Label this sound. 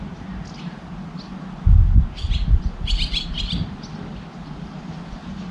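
bird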